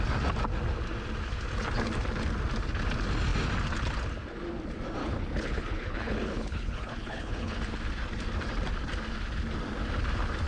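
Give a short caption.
Mountain bike riding fast down a rocky dirt trail: steady wind rumble on the microphone, tyres on dirt and loose rock, and the bike rattling over bumps, easing briefly a couple of times.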